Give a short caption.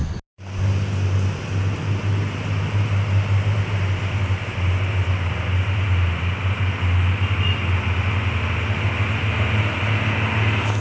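Road traffic: a steady low engine drone from loaded cargo trucks driving by, with road noise.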